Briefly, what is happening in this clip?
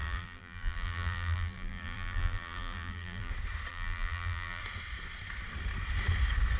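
Wind buffeting the camera microphone while skiing, over a continuous hiss and scrape of ski edges running on hard, icy snow.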